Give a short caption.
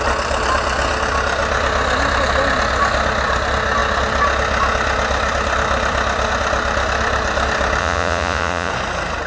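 Ursus C-360 tractor's four-cylinder diesel engine running steadily under load as it tows a potato harvester down the loading ramps, with an even low rumble.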